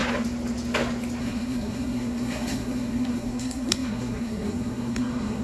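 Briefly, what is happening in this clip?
A thin paintbrush stirring flesh-tone paint in a small glass jar.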